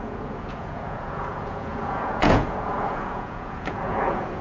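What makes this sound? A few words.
car door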